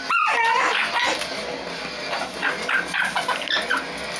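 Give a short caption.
Bull terrier whining and yipping in short, quick bursts.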